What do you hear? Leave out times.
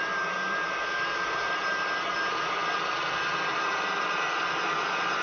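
Steady whine of a radio-controlled model truck's electric motors and hydraulic pump as its arm-mounted brush attachment works against a wall.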